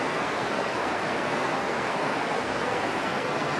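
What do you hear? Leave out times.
Heavy rain falling steadily on broad leaves and foliage, an even, unbroken hiss.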